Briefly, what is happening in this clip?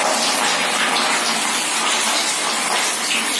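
Clam-meat vadas deep-frying in hot oil in a kadai: the oil sizzles and bubbles in a steady crackling hiss.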